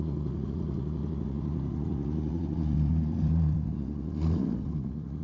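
Ford Explorer Sport Trac's 4.0-litre V6 idling through a new exhaust of short-tube headers, a catted X-pipe and dual Magnaflow race mufflers. It is revved twice in short pulls about three seconds in, then blipped once more before settling back to idle, with a low tone and no rasp.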